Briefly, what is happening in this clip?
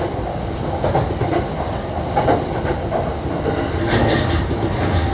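Yamanote Line electric train running along the track, heard from inside the driving cab.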